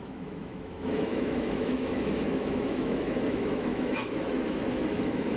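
Steady roar of a gas burner under a large aluminium cooking pot, stepping up louder about half a second in.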